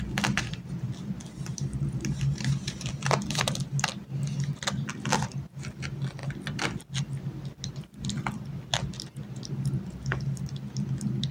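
Newborn kittens suckling at their mother, a faint run of quick, irregular clicks and smacks, over a low, steady purr.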